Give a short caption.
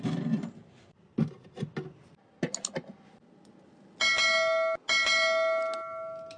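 Clicks, knocks and rattles of a wire-mesh pull-out under-sink organizer as its baskets are slid out and loaded.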